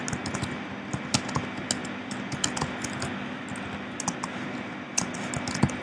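Typing on a computer keyboard: an irregular run of faint keystroke clicks, with a few sharper taps among them.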